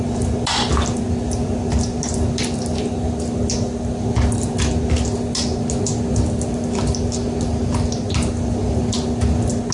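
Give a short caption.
Hands kneading a thick spice marinade into raw chicken drumsticks on a plate: faint wet squelching and sticky clicks.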